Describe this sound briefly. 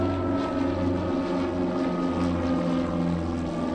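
Piper PA-30 Twin Comanche flying low overhead with gear down.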